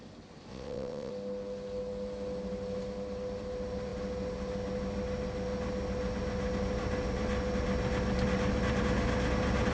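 A low droning rumble with a steady hum that comes in about a second in and swells louder for several seconds, then cuts off abruptly near the end.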